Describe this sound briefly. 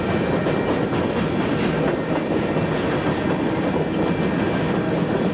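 Covered hopper cars of a Union Pacific grain train rolling past, their steel wheels running over the rails in a loud, steady, unbroken clatter.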